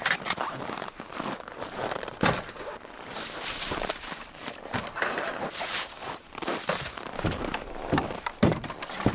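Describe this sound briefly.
Boots crunching in snow and ice-fishing gear knocking around as an ice auger and a bucket of tip-ups are handled in a cargo sled.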